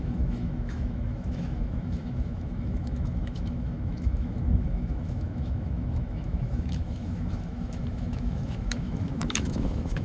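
Steady low rumble and hum of a ship's machinery running, with a few faint clicks about nine seconds in.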